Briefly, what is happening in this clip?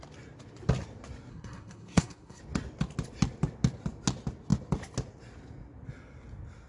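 Strikes landing on a hanging heavy punching bag.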